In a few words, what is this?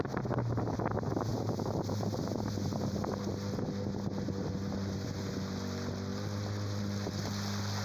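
outboard motor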